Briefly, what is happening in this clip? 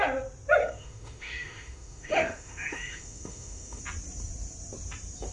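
Dog barking several times.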